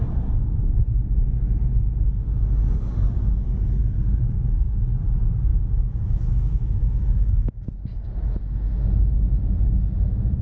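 Steady low rumble of a car on the road, engine and tyre noise. The noise dips briefly about seven and a half seconds in, and there is a sharp click near the end.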